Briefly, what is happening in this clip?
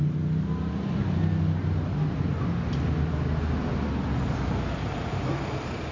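Street traffic.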